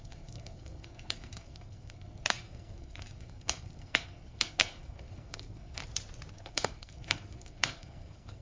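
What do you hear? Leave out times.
Wood fire crackling in a fireplace.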